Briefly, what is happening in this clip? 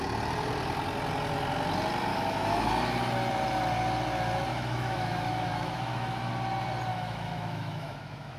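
Kubota M9540 tractor's four-cylinder diesel engine working under load while grading soil, its note rising and falling with the load.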